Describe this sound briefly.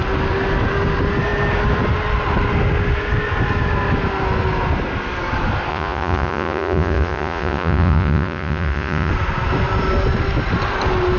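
Zero 10x electric scooter's hub motors whining in a steady tone that wavers slightly with speed, under heavy wind rumble on the microphone while riding.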